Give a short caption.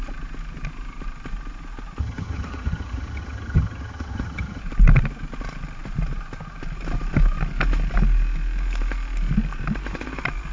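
Dirt bike engine running at low revs, its pitch rising and falling with the throttle, with several sharp knocks as the bike goes over rocks.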